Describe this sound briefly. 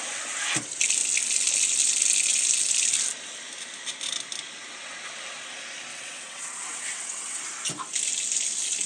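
Kitchen tap running into a plastic water bottle held under it in a stainless steel sink. The rush of water swells and eases as the bottle is moved.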